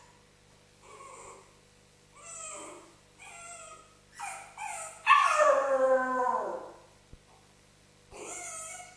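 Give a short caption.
West Highland white terrier whining and howling while left home alone: a string of short high whimpers and yips.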